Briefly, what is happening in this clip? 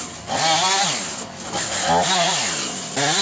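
Husqvarna chainsaw revving up and down in quick bursts while cutting branches from a fallen pecan tree. The pitch swings rapidly.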